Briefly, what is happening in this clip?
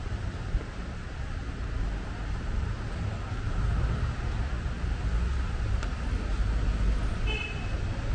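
City road traffic.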